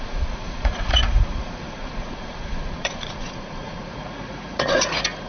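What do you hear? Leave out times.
A ladle stirring fish pieces in broth in an aluminium pot, clinking against the pot a few times.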